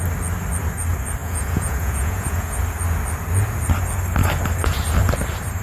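Outdoor garden ambience: an insect, likely a cricket, chirps faintly and steadily about three times a second over a low rumble. A few short crunches, like steps on wood-chip mulch, come about four to four and a half seconds in.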